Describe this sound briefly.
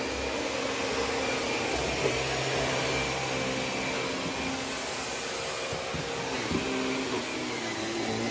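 Shark upright vacuum cleaner running while it is pushed over a rug and hardwood floor. Its motor hum steps up and down in pitch several times.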